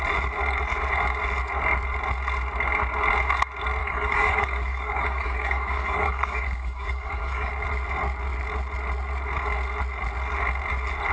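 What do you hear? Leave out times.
Steady low rumble of wind and riding noise on a bike-mounted GoPro's microphone while cycling along a street.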